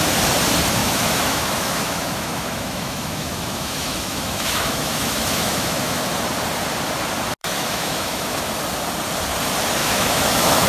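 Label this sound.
ocean waves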